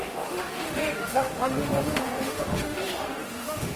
train station.
changing from stansted express to the london tube.
recorded july 18, 2008.
London Borough of Haringey, London, UK